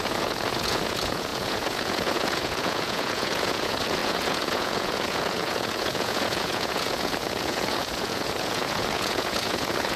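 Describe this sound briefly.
Steady, even hiss of rain, with no single loud events, picked up by a rain-soaked camera microphone that muffles the sound.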